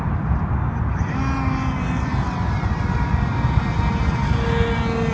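Electric motor and propeller of an AXN radio-controlled foam plane whining in flight, coming in about half a second in and shifting in pitch as the plane flies around, under heavy wind rumble on the microphone.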